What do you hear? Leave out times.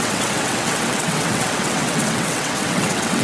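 Steady rain falling on a terrace, a dense hiss of countless drop ticks striking a wet wooden table and decking.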